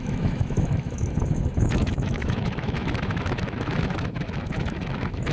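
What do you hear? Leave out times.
Passenger train running at speed, heard from an open coach door: wheels rumbling and clattering on the track, with wind buffeting the microphone.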